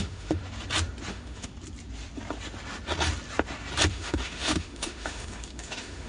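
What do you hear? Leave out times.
Knife blade shaving the green bark and cambium off a river birch branch into small shavings.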